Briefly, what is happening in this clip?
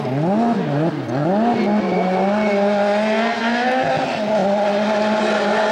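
Small rally car's engine running hard at high revs under full throttle as it races along the course.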